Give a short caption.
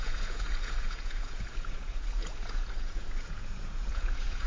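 Surf water sloshing and splashing around a wading angler, in bursts several times as a hooked striped bass thrashes at the surface near him, over a steady low wind rumble on the microphone.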